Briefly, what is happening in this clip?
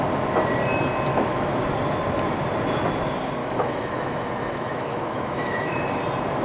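JR Kyushu 813-series electric train heard from inside, running slowly with a steady rumble and scattered clicks of its wheels over rail joints and points.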